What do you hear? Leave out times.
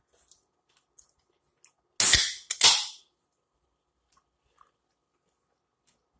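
Aluminium Coca-Cola can being opened.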